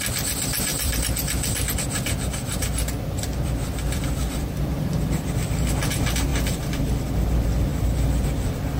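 Prismacolor colored pencil scratching on paper in rapid short back-and-forth shading strokes: one burst of about three seconds, then a shorter one a little past the middle.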